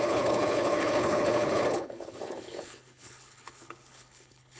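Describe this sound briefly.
Computerized home sewing machine stitching a zipper onto PUL fabric with a zipper foot.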